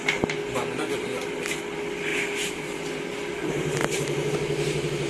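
Sanrex MMA-400 DC inverter welding machine humming steadily at idle between welds, with a few light clicks in the first second or two. About two-thirds of the way through, a lower, engine-like rumble joins the hum.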